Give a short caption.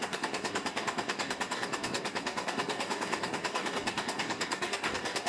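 Hydraulic breaker on a Caterpillar excavator hammering concrete, a fast, even run of blows over the excavator's diesel engine.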